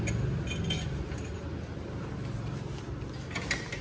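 A few light metallic clinks and taps from hard parts being handled, over a steady low hum.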